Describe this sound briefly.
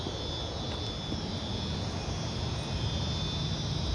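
Steady rushing roar of a flooded river.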